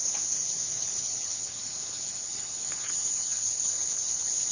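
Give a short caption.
Steady, high-pitched chorus of insects, shrilling without a break.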